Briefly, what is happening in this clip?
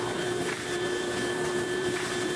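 LY 1250Ed plastic bag-making machine with wicketer running: a steady mechanical hum with a constant tone.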